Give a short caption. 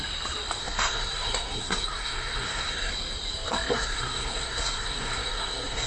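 Steady high-pitched insect chorus, with scattered sharp clicks and a few short low calls.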